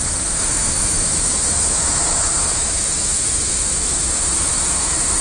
Yangjin Highway, 陽明山國家公園 - In the gazebo next to the road
National park entrance, In the gazebo next to the road, Insects sounds, Traffic Sound
Sony PCM D50+ Soundman OKM II
New Taipei City, Taiwan